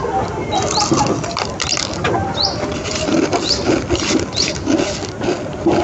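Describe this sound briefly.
Lay's potato chips being crunched and chewed, with fingers raking through the crisp pieces on a paper plate: quiet, irregular crackling and snapping with a few louder crunches.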